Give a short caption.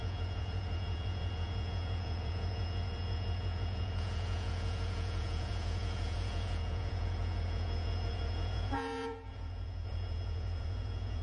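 WDG4 diesel locomotive's two-stroke V16 engine running with a steady, loud, low throb.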